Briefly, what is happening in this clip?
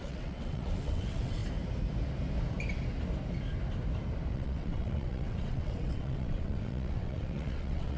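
Container freight train passing through the station: a steady, continuous rumble of the loaded wagons rolling over the track.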